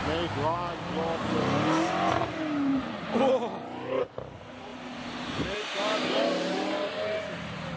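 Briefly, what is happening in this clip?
Sports car engines revving hard as cars accelerate past one after another, the pitch climbing in repeated sweeps with a drop at each upshift.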